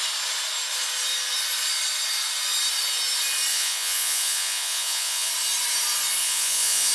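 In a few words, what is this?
circular saw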